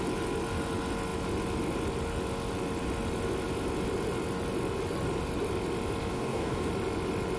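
A vehicle engine running steadily close by, a loud constant drone with a fixed hum that does not rise or fall.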